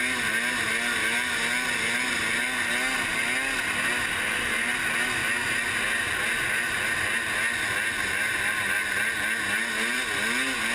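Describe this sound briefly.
Ski-Doo Rev 800 snowmobile's two-stroke twin engine running hard as the sled skims across water.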